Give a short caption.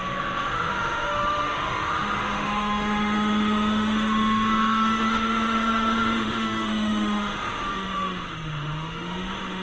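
Citroën Saxo VTS's 1.6-litre 16-valve four-cylinder engine heard from inside the stripped cabin, on track.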